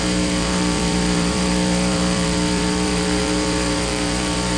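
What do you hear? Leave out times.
Steady electrical mains hum with a stack of overtones, unchanging throughout; no other sound stands out.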